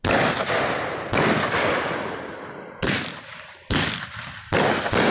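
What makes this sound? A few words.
fireworks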